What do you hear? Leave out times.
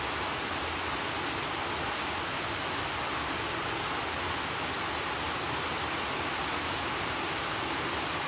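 Heavy rain falling onto a puddle: a steady, even hiss of many drops striking the water, with no single splashes standing out.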